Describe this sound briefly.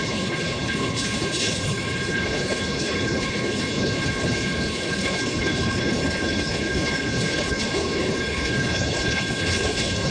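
Freight cars rolling past on the rails: a steady rumble and clatter of wheels, with a steady high whine and a few sharp clanks.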